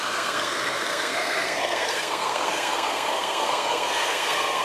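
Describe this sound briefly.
Propane torch burning with a steady hiss as its flame heats a copper pipe joint for soldering. The pitch of the hiss shifts several times.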